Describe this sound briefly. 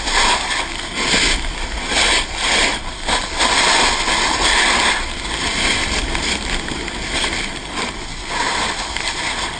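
Snowboard sliding and carving down a packed-snow piste, its edges hissing and scraping in surges that swell and fade with each turn, over a low wind rumble on the camera's microphone.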